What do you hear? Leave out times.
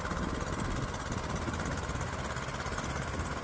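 Diesel tractor engines running hard under load as a Mahindra 255 DI pulls a stuck Sonalika tractor and its overloaded trolley through mud.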